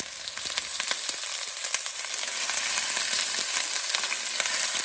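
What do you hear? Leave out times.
Lamb chunks sizzling in hot oil as they sear in the pot, a steady frying hiss broken by a few knocks.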